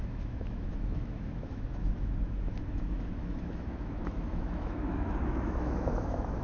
walking through the city in the evening